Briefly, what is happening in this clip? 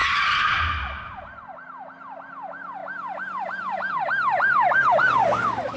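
A swishing hit.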